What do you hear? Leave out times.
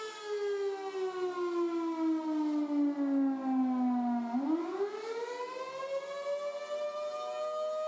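Federal Thunderbolt 1000B C-series tornado siren with a 4M blower sounding the attack signal, a rising and falling wail.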